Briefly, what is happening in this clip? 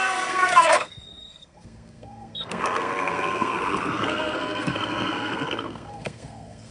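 Ryobi 36V brushless crushing shredder's motor whining as it crushes a thick branch.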